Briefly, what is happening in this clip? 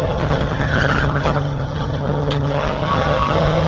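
Race car engine heard from inside the cabin at racing speed.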